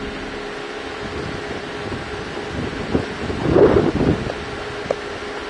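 Outdoor ambience: a steady low hum runs under wind on the microphone, which surges into a loud rough gust about three and a half seconds in. A few light footfalls on pavement follow near the end.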